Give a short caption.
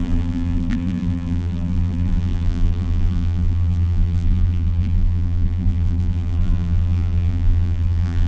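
Car driving along a street, its steady low road and engine rumble heard from inside the cabin.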